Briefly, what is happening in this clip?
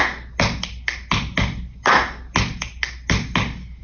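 Body percussion played by one person.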